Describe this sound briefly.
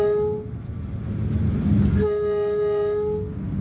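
Train horn.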